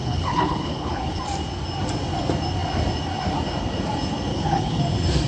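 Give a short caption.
Rotterdam RET low-floor tram (Alstom Citadis) rounding a curve and passing close.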